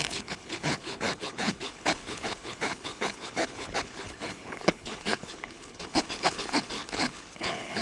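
Saw blade of a Victorinox One-Hand Trekker Swiss Army knife cutting through a thin bush honeysuckle branch in quick, even back-and-forth rasping strokes.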